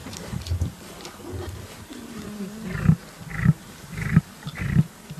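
Lion giving a run of short, low grunts, about one every 0.6 seconds, starting about three seconds in, in the manner of the grunting that ends a roar. A few faint clicks in the first second.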